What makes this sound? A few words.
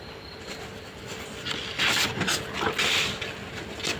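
paper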